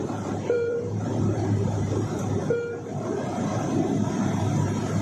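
Steady airliner cabin drone from the engines and airflow, with a constant low hum. Two short, identical beeps sound about two seconds apart, the first under a second in.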